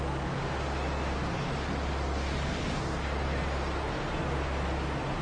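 Passenger ferry's engines running steadily under way, a constant low drone, with the rush of its churning wake.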